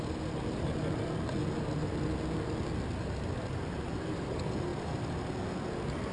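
Steady running noise of a Lego monorail, its small motor and wheels whirring and rattling along the track, heard from a camera riding on the train, over a faint murmur of crowd voices in a large hall.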